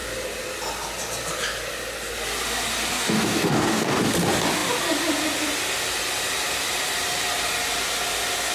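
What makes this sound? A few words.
hair dryer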